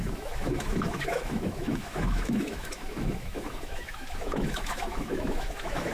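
Waves slapping and splashing against the hull of a small boat drifting on a choppy sea, in irregular bursts.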